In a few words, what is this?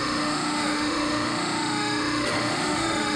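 plate roll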